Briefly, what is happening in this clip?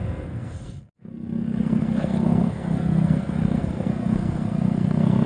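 Motorcycle engine running steadily at cruising speed, with road and wind noise.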